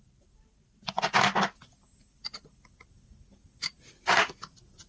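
Metal parts of a Proxxon PD250/E mini lathe's compound slide and tool post knocking as they are handled and adjusted: a quick run of clattering knocks about a second in, a few faint clicks, then another sharp knock a little after four seconds.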